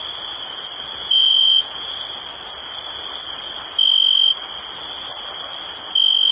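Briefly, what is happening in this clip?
Crickets chirping.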